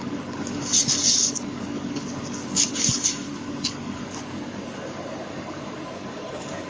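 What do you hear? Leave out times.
Paper and card stock rustling and scraping in short bursts as the flaps and tags of a handmade exploding box card are handled, over a steady background hum.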